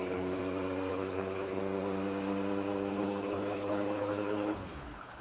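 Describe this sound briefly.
Kawasaki Z900 inline-four engine under throttle.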